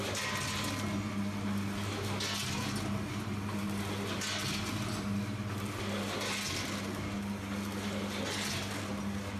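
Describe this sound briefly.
AC 10 fully automatic weighing and packing machine running.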